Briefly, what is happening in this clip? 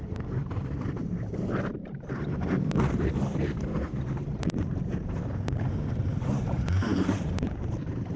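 Wind buffeting the microphone over distant dirt bike engines revving and easing off on a motocross track.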